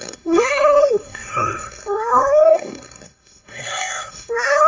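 Domestic cat meowing repeatedly: about four meows in quick succession, each under a second long, some arching in pitch and one rising.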